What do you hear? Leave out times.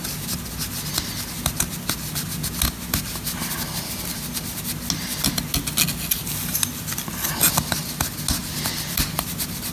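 Small metal tool scraping and clicking in the ring groove of a Jonsered 625 chainsaw piston, in short, irregular strokes: the groove is being dressed so the piston ring slides through without hanging up. A low, steady hum runs underneath.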